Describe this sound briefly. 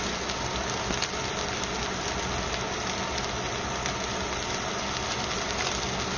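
Fish fillets sizzling steadily on aluminium foil as they cook, with occasional small crackles and a steady low hum underneath.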